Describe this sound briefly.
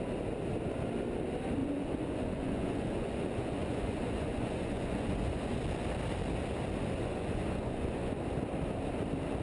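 A Ferrari F12berlinetta driving fast, heard through a camera mounted on the outside of the bodywork: a loud, steady rush of wind on the microphone, with the car's V12 engine and tyre noise underneath it.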